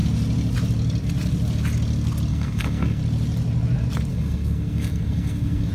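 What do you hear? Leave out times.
Off-road car engine running steadily at a low, even speed.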